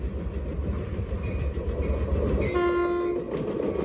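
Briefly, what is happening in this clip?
A Caltrain passenger train rumbling past and away over the rails.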